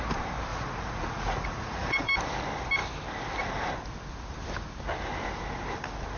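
Desert Gold metal detector giving a faint target signal over a buried 2-euro coin: two quick high beeps about one and a half seconds in and a third just after, its speaker taped over. Distant traffic hums underneath, and a couple of sharp clicks come near the end.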